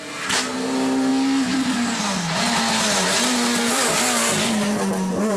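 Rally car at full effort through a tight bend: the engine note drops and climbs repeatedly with lifts of the throttle and gear changes, over a loud hiss of tyre noise. A sharp crack comes about half a second in.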